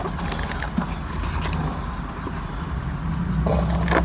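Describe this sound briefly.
Hands handling and lacing a worn suede Timberland boat shoe: soft rustling and small scattered clicks.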